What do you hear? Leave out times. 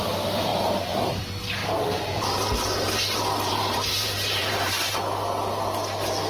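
Numatic Hetty cylinder vacuum cleaner running steadily, its suction rushing and changing tone as the wand and crevice tool are worked over carpeted stair treads. Short spells of crackling and rattling come through, as small bits of debris are sucked up.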